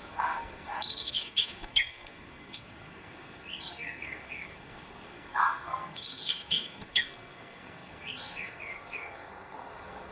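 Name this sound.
thrush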